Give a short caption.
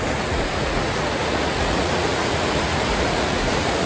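Creek water rushing over rocks in the chasm below.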